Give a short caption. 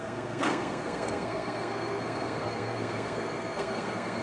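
Ricoh MP C3002 colour copier running a copy job.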